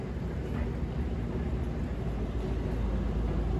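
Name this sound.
railmotor engine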